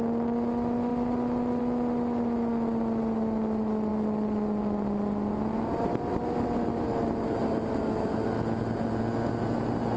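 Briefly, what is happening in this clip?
Electric motor and propeller of an E-flite Carbon-Z Yak 54 RC plane in flight, heard from the onboard camera.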